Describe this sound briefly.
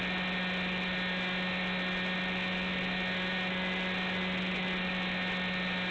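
Model airplane's motor and propeller running steadily at cruise, loud and close as picked up by the onboard camera, with a steady hum.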